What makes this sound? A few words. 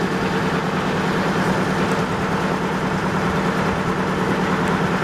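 boat engine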